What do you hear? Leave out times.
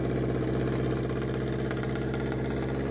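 Suzuki GSX1400's inline-four running through a bespoke stainless steel shotgun-style exhaust: it idles steadily just after starting.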